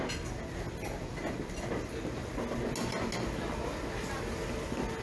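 Market street din with scattered small clicks, and a quick run of three sharp clinks of hard objects, like dishes or metalware knocking together, about two and a half seconds in.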